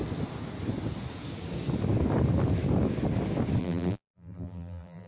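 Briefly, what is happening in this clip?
Wind buffeting the microphone over sea surf breaking on a rocky seawall, with rough swells in level.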